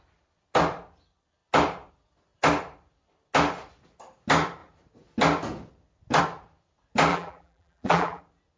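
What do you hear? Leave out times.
Hammer driving nails into wooden framing.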